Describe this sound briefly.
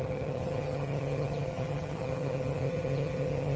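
Twin-cylinder ARB onboard air compressor running steadily as it pumps up an aired-down tire.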